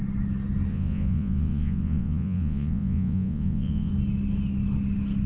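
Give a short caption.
Steady low mechanical hum at one constant pitch.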